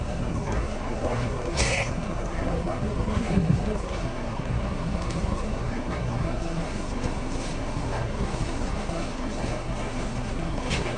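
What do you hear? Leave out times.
Steady running noise of a Cercanías commuter train heard from inside the carriage: wheels on the rails at speed, with a couple of brief sharp clicks.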